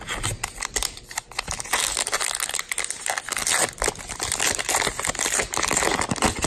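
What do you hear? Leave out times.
Foil wrapper of a trading-card pack being crinkled and torn open by hand.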